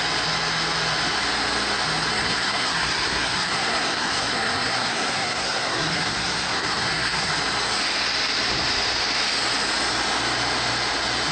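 Electric heat gun running, a steady rush of fan and blown air as it heats shrink tubing over a wire splice; the rush gets louder for about two seconds some seven and a half seconds in.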